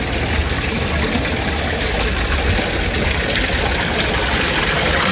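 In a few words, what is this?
trickling water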